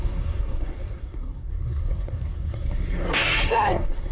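A low rumbling drone, then about three seconds in a sudden loud harsh cry from a person, followed by two short groans.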